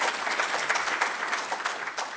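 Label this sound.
applause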